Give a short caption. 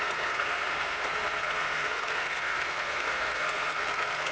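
Tractor-drawn Simon RPNA leek harvester running steadily as it lifts leeks and fills its bin, a continuous machine noise of engine and conveyors.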